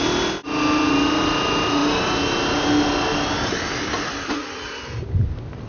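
A metal-cutting chop saw runs steadily through a steel linear bearing rail, with a high-pitched whine over the cutting noise and a momentary break about half a second in. The cut ends about four seconds in and the blade winds down.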